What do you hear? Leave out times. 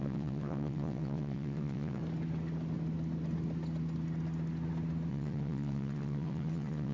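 Miniature railway diesel locomotive's engine running at a steady speed, heard from the carriage right behind it: an even drone that holds one pitch.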